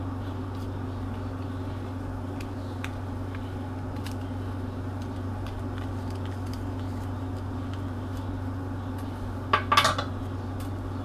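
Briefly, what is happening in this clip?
Light clinks and taps of metal fishing tackle and crimping pliers being handled on a glass tabletop: a few single clicks.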